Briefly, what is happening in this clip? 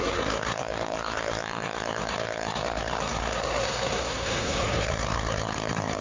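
An electric microlight trike's motor and propeller going to full power for takeoff.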